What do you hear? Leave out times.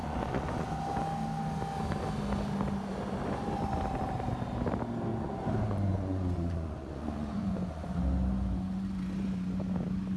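Car engine running steadily while driving through city traffic, its pitch dipping and rising with throttle and gear changes.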